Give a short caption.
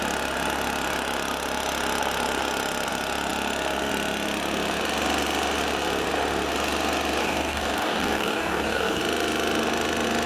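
Engine-driven leaf blower running, held against the intake of a homemade gas turbine to spin it up for starting.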